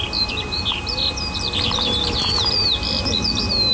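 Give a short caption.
Dawn chorus of small songbirds chirping and twittering.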